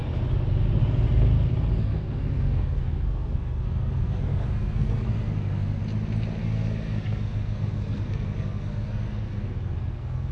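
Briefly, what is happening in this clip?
2019 Chevrolet Colorado ZR2 pickup driving up a dirt trail: a steady low engine rumble with tyre noise over dirt and rock and scattered small ticks.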